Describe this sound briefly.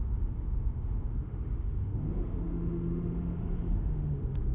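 BMW E36 3 Series engine heard from inside the cabin, driven on track.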